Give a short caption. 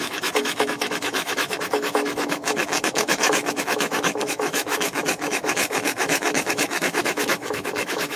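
A bare hacksaw blade, held in the hand without its frame, sawing back and forth through the steel tube of a 1988 Honda Prelude's power steering hose in quick, steady, even strokes, with a faint ringing tone from the metal under the scraping.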